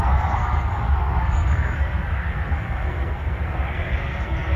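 Airbus A330neo's Rolls-Royce Trent 7000 turbofans at taxi power as the airliner rolls along the runway: a steady jet hiss over a deep low rumble, the hiss growing brighter near the end.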